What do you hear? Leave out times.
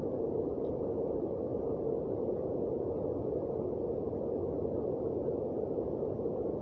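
Steady rushing of water with no break.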